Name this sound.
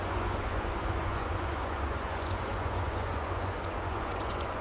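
vehicle, birds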